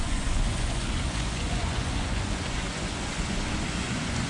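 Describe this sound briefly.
A motor vehicle passing close on a wet street.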